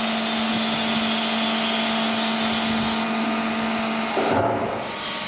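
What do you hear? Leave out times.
Plate rolling machine running, its rolls turning a 10 mm steel plate back and forth to bend it into a pipe: a steady mechanical hum with a held low drone, broken a few times by short bursts of noise.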